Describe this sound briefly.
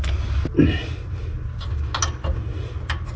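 Scattered metal clinks, knocks and rubbing of tools and mounting hardware as a rear shock absorber is fitted and bolted to its mount, a few with a short metallic ring, over a steady low hum.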